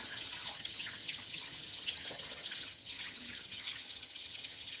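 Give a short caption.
Kitchen tap running steadily into a sink, with a few knocks and clatters.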